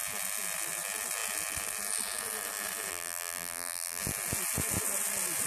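Spark-gap Tesla coil of about 1 kW running, its discharges making a steady electric buzzing sizzle.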